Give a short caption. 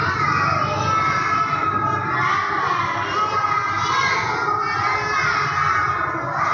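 A group of young children shouting and calling out together, many high voices overlapping without a break.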